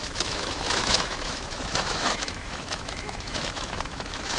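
Dry grass and reed litter crackling and rustling underfoot: a steady patter of small crackles.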